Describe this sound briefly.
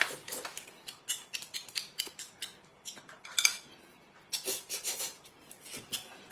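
Chopsticks clicking and scraping against a porcelain bowl in quick, irregular taps as someone eats fast.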